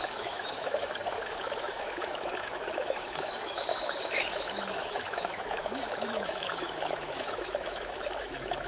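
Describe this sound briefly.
Shallow forest stream running over rocks and pebbles: a steady babble of water with many small splashes and gurgles.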